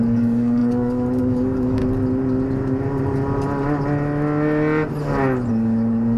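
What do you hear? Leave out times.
Proton Putra 1800cc race car's four-cylinder engine heard from inside the cabin, pulling hard with its pitch slowly rising.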